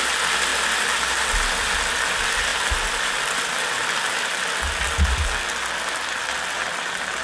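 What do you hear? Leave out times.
Sabudana-potato batter sizzling steadily in a hot oiled nonstick pan as it is spread out with a steel ladle.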